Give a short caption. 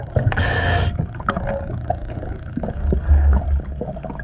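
Scuba diver breathing underwater through a regulator.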